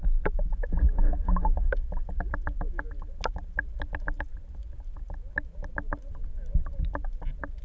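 Muffled underwater sound picked up by a GoPro camera held under the sea surface: a steady low rumble with irregular sharp clicks and ticks, several a second, and one heavier knock about six and a half seconds in.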